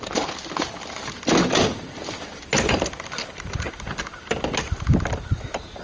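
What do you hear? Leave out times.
Clatter of things being handled and put away: a run of small clicks and knocks.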